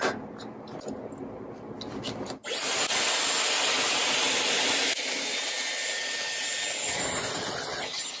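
A few sharp clicks, then a Dyson Airwrap hair styler blowing air through its attachment with a steady high whoosh. The whoosh steps down in level about halfway through and dies away near the end.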